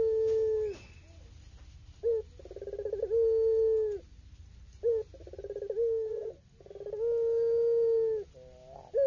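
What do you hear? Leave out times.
Puter pelung, a domestic ringneck (Barbary) dove kept for its long call, cooing over and over: a short note.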